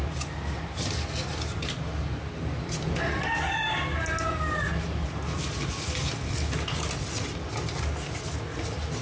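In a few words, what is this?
rooster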